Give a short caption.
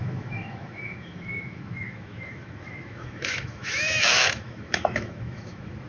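Cordless drill-driver spinning in several short bursts, driving screws into a plastic motorcycle headlight housing.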